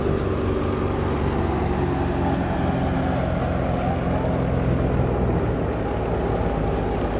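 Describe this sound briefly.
Tractor-driven wheat thresher running steadily under load, powered by an Al Ghazi tractor's diesel engine: a continuous mechanical drone.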